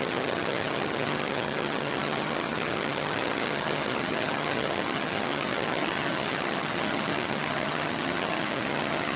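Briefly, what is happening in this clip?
Waterfall cascading down a series of rock ledges: whitewater pouring and churning in a steady, full rush that does not change.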